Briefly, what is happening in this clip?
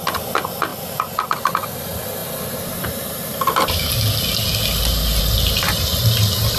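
Small plastic clicks and scrapes as a toy spatula and plastic toy food are handled in a toy frying pan, over a steady hiss from a misting toy stove.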